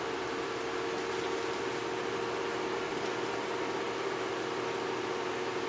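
A bus's engine running steadily, heard from aboard the bus: an even hum and rumble that holds the same pitch with no change.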